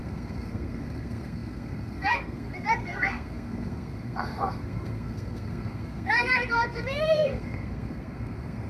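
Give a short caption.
A child's voice in short, high shouts and exclamations, coming in a few separate bursts over steady outdoor background noise.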